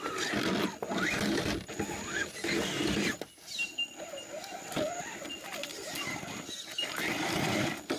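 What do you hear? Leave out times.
Axial SCX10 RC rock crawler driven by a Novak Ballistic 18.5-turn brushless motor, its motor and gears whining as it crawls over granite boulders. Frequent knocks, scrapes and clatters as its tyres, chassis and hard body strike the rock.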